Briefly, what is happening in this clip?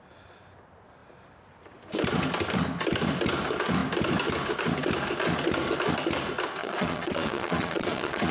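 Ideal Model R 3/4 hp buzz-coil-fired hit-and-miss engine being spun over by its flywheel for a cold start, with a hand over the intake as a choke.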